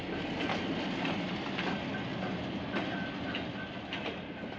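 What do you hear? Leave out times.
Two EMD diesel-electric locomotives, a GR12 leading a GT22, running past: a steady engine drone with wheels clicking over the rail joints.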